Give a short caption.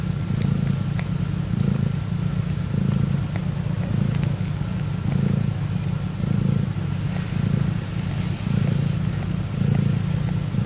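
Mother cat purring steadily while her newborn kittens nurse.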